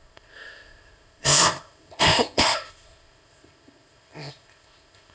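A man coughing and clearing his throat: three hard coughs close together about one and a half seconds in, then a fainter one later. He is trying to clear what he suspects may be a swallowed fly.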